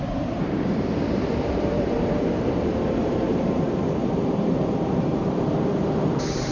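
Wind buffeting the microphone over breaking surf, a steady low rumble, with a brighter hiss of surf joining near the end.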